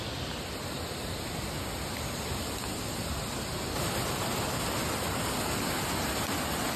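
Rushing water of a small waterfall cascading over rocks into a creek pool: a steady hiss that grows louder about three and a half seconds in.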